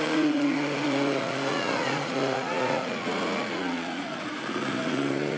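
1929 Riley 9 Tourer's four-cylinder engine pulling hard through mud, its revs wavering, dropping about four seconds in, then climbing again.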